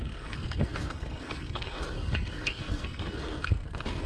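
Dirt jump bike ridden hard around a pump track: tyres rolling, wind buffeting the action camera's microphone as a low rumble, and the bike's chain and hub rattling and clicking over the rollers.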